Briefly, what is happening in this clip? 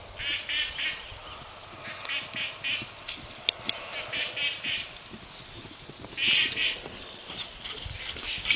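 Birds calling.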